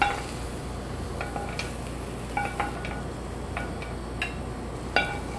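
Metal kitchen tongs clinking against a skillet and a ceramic plate as cooked shrimp is lifted out of the pan: about eight light clinks spread out, each with a short metallic ring.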